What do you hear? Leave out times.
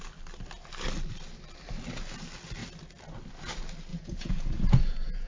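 A sealed box of trading cards being torn open, and its foil card packs crinkling as they are handled and set down.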